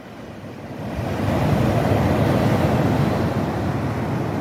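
Ocean surf breaking and washing up a sandy beach, a steady rush that swells about a second in.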